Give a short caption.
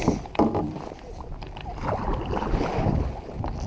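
Kayak paddle strokes splashing through choppy water, with wind on the microphone.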